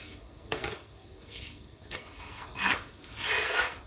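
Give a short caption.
Chef's knife scraping and pushing chopped callaloo leaves: a few short scrapes.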